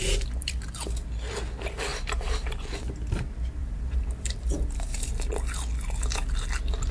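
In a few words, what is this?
chewing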